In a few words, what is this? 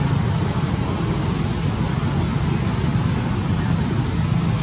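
ambient noise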